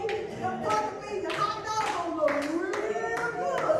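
Hand claps, roughly one to two a second, over a voice calling out with sweeping pitch that dips low and rises again in the middle.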